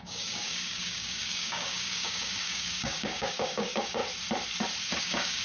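Diced onions and celery hitting hot bacon fat in a cast iron Dutch oven, bursting into a steady loud sizzle. From about halfway through comes a quick run of sharp knocks, several a second, as the celery is emptied out of a plastic container over the pot.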